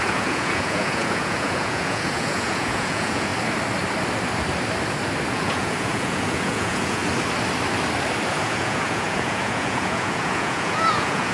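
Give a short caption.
Steady rush of running mountain water from a forest creek and waterfall, an even hiss with no break.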